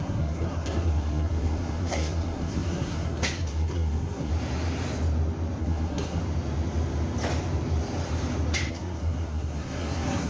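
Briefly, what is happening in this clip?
Automatic flatbread-making machine running.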